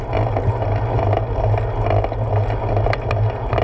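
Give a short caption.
Bicycle rolling over pavement, picked up through a handlebar-mounted GoPro Hero 4: a steady muffled rumble of tyre and road vibration with frequent small clicks and rattles from bumps.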